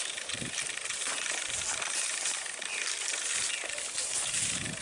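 Tall grass and brush rustling and crackling under footsteps, in many irregular crackles, with a low rumble building near the end.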